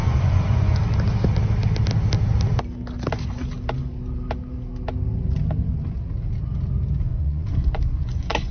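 Low rumble of a tuned 2018 GMC Sierra's 5.3-litre V8 through a Magnaflow exhaust, idling and creeping forward, heard from inside the cab. The rumble drops in level about two and a half seconds in and rises gently in pitch around the middle. Scattered sharp clicks and light rattles sound over it.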